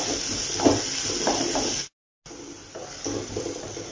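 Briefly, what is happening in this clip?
Sliced onions sizzling in hot oil in a nonstick pot while a spatula stirs them, scraping through the pan in repeated strokes.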